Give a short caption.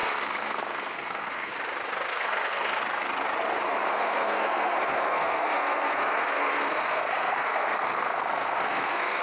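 Twin-engine BK 117 police helicopter's turbines and main rotor running at close range as it flies and hovers.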